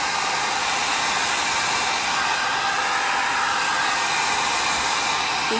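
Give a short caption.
Handheld hair dryer running steadily on its high setting, blowing air onto a price sticker on a ceramic bowl to loosen the glue.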